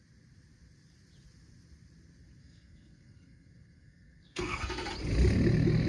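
Ford 6.7 Powerstroke V8 turbo-diesel, emissions deleted and running through a 4-inch exhaust, starting about four seconds in: a brief crank, then it catches and settles into a loud idle with an even, rapid pulse.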